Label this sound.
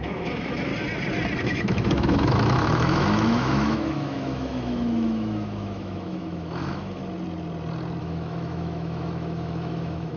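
engine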